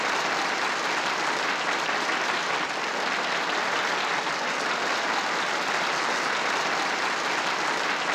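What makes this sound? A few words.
audience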